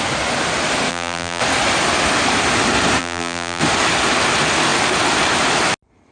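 Shallow rocky stream rushing over stones: a steady wash of water that swells a little, then cuts off suddenly about five and a half seconds in.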